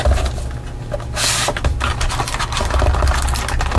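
Cardboard trading-card hobby box being handled and opened: small clicks and taps of fingers on the cardboard, a brief rustle about one and a half seconds in, and the lid flap being lifted near the end.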